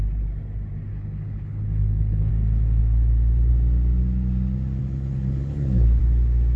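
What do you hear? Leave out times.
2018 Hyundai Elantra GT Sport's 1.6-litre turbocharged four-cylinder, heard through a freshly fitted aFe axle-back exhaust, accelerating hard with the pitch climbing.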